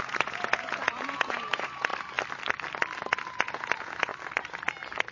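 Crowd applauding, many hands clapping at once, with a few voices calling out over it.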